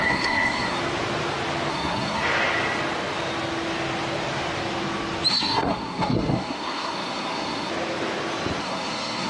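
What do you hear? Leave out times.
Car sounds from a Daihatsu Sigra.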